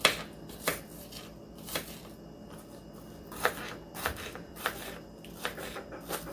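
Kitchen knife slicing a red onion on a plastic cutting board: irregular sharp knocks of the blade hitting the board, roughly one to two a second.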